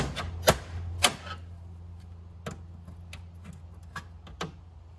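Needle-nose pliers working a half-inch concentric knockout out of the bottom of a sheet-metal electrical panel: three sharp metallic clicks in the first second and a half, then several fainter ticks.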